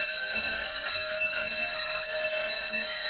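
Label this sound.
ringing drone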